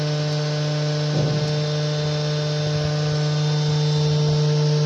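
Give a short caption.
Steady electric hum from a CNC spindle rig (DC spindle motor and its power supply), one low pitch with evenly spaced overtones.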